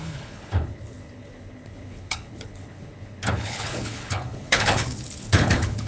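Metal kitchen tongs and a ceramic plate: several separate clinks and knocks as a baked pie is lifted out of its tin and set down on the plate, over a low steady kitchen background.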